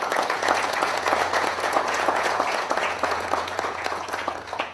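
Audience applauding: many hands clapping at once, steady throughout, breaking off near the end.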